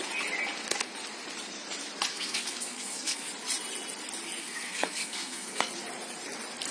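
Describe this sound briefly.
Water pouring and pattering from a plastic watering can onto concrete, with a few light clicks and faint short chirps.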